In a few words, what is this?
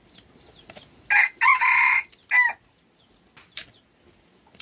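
rooster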